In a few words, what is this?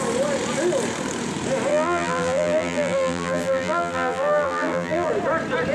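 kart engine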